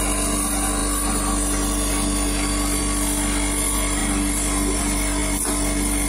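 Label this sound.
hum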